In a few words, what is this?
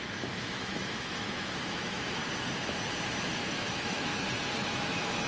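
jet engine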